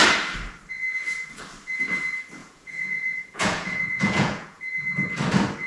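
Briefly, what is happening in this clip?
A car door thunking.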